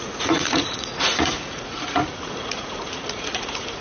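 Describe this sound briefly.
Hollow green bamboo tubes knocking and clattering as they are handled and fitted together, with light scraping and rustling between the knocks.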